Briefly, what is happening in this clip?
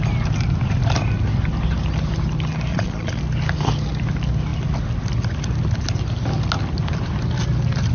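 Cats chewing and tearing at a whole raw chicken, with scattered short clicks and one sharp click late on, over a steady low hum.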